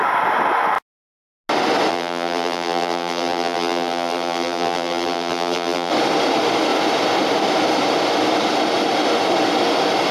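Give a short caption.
DB class 101 electric locomotive at close range, its cooling blowers and electrical equipment running with a steady whirring hum that holds several even, unchanging tones.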